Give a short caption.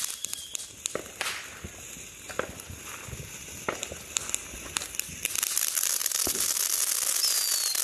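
Showtime Fireworks 'Malibu Madness' ground fountain burning with a steady hissing spray and dense crackling.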